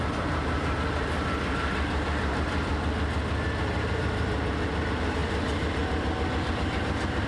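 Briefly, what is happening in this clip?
GE AC4400CW diesel locomotive working under throttle, fairly quiet.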